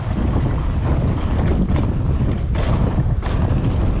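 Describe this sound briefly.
Wind buffeting the microphone of a handlebar-mounted camera as a mountain bike rolls over concrete paving slabs, with many short clicks and rattles from the bike.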